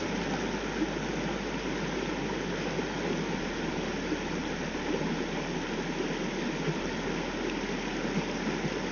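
Steady rush of a small stream's flowing water.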